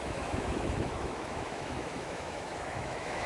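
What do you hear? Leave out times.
Surf washing onto a sandy beach in a steady wash.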